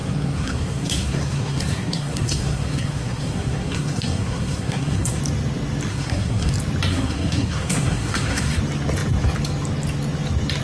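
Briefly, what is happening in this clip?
Baby macaques chewing and smacking on cooked chicken wing meat: scattered small wet clicks and lip smacks over a steady low hum.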